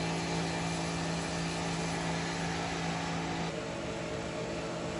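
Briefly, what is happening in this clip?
Sawmill machinery running, a steady motor hum over a broad wash of mechanical noise.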